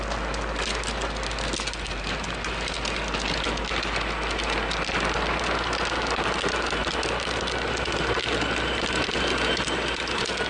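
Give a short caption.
Battery-powered ride-on toy tractor rolling over asphalt, its hard plastic wheels crackling on the grit, growing louder as it approaches.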